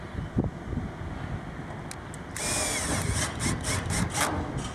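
Cordless drill driving a roof screw through a steel mounting bracket into a corrugated metal roof. The drill runs in a short burst about halfway through, followed by a quick run of clicks.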